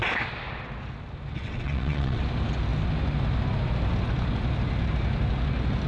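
A single loud, sharp crack from the burning building about a third of a second in, over the steady low rumble of a large structure fire.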